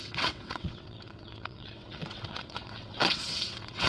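Homemade paper squishy crinkling and rustling as it is squeezed and kneaded in the hands, in short bursts, the longest about three seconds in.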